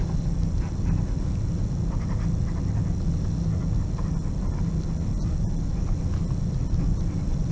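Pen writing on lined paper in an exercise book: faint, short scratching strokes as words are written out, over a steady low hum.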